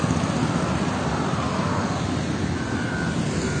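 Steady road traffic noise from vehicles passing on a highway, with one passing vehicle's sound falling slightly in pitch about a second in.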